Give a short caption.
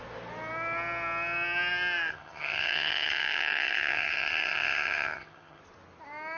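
Cats yowling at each other in a fight standoff.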